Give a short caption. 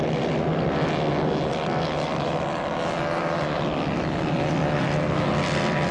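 Several 150 cc racing karts running flat out together. Their engines make a continuous buzzing blend of tones that slowly drift up and down in pitch as the karts accelerate and pass.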